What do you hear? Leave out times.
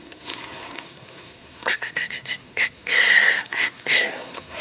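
Boiled crawfish being twisted and peeled with plastic-gloved hands: shells crackling and tearing in short bursts, with scattered small clicks and the crinkle of the gloves.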